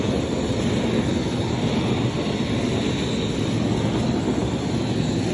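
LPG flame-gun burner burning with a steady, even rushing hiss of gas flame.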